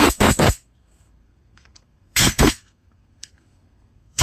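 Compressed air from an air-hose blowgun fired through the passages and jets of a small Briggs & Stratton carburetor in short hissing blasts, three quick clusters about two seconds apart. Air pushes the loosened dirt and carb cleaner out of the jets.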